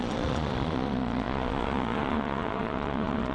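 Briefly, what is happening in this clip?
Steady vehicle noise: an even, dense noise with a few faint held tones that shift slowly in pitch.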